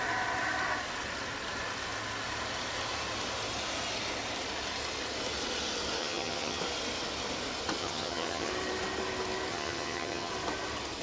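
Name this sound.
model train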